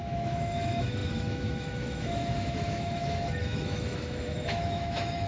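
Loaded cement freight wagons rumbling steadily past on the rails, with two sharp wheel clacks about four and a half seconds in. Over it, the level-crossing warning alarm sounds two alternating tones, switching about every second.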